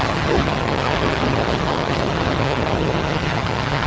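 Breaking surf and whitewater rushing around a kayak riding the shore break in, with heavy wind buffeting on the microphone.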